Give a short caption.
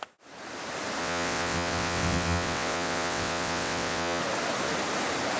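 Steady rushing wind noise buffeting the microphone.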